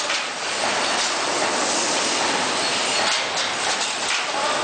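Automatic copper tube straightening and cutting machine running, a loud, steady mechanical rattle with faint irregular clicks.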